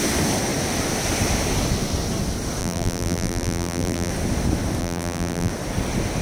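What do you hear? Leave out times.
Sea surf washing onto the beach, a steady rush of waves, with wind buffeting the microphone.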